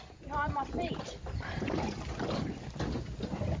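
People talking faintly, with a low rumble and scattered low bumps underneath.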